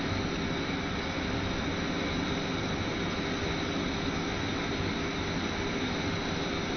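Steady background hum and hiss of room noise picked up by the narrator's microphone, with no distinct events.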